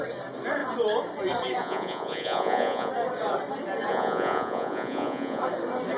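Indistinct chatter of several people talking at once, with no single voice clear, in a large room with some echo.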